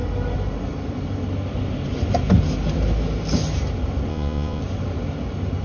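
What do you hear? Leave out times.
Car horn sounding two short toots in quick succession, over low traffic noise heard from inside a car.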